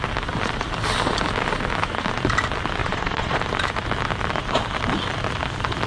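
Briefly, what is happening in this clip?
Heavy rain on a tent, heard from inside: a steady hiss packed with the quick ticks of single drops.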